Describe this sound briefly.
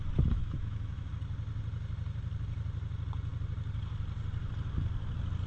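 Cruiser motorcycle engine heard from the rider's seat, running and accelerating through the gears, its pitch climbing and dropping back several times, with wind noise.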